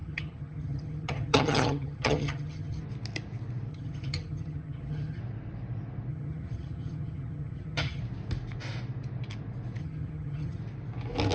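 Felt-tip highlighter scratching across paper in short strokes as lines on a printed plan are coloured in, over a steady low hum. Two louder handling sounds come about a second in and near the end.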